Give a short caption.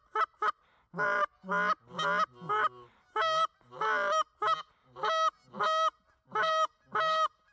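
Geese honking.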